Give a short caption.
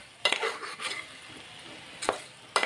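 Steel spoon scraping and knocking against an aluminium pressure cooker while stirring vegetables frying in oil.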